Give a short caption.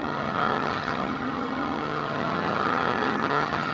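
Ford Mustang's engine at full throttle on a drag-strip pass, heard from inside the cabin.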